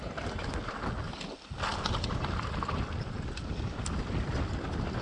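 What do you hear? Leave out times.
Wind buffeting a helmet-camera microphone on a mountain-bike descent, with rattles and sharp clicks from the bike on rocky ground.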